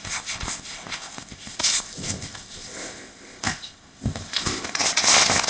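Soft rustling and flicking of trading cards being handled, then from about four seconds in, the louder crinkling and tearing of a foil Pokémon booster pack wrapper being opened.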